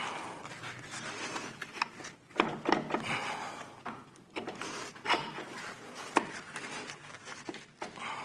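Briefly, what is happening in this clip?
Metal parts of a Monarch lathe's clutch being worked by gloved hands as the clutch spider is turned off its shaft: a rubbing, scraping noise broken by about half a dozen sharp, irregular clicks and knocks.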